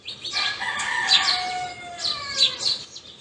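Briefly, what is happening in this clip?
A flock of Eurasian tree sparrows chirping densely and continuously while feeding.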